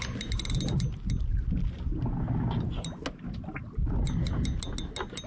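Spinning reel clicking in quick runs as a hooked nurse shark is reeled in, over a low rumble.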